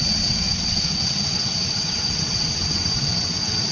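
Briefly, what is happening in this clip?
Steady, unbroken high-pitched insect trill over a constant hiss.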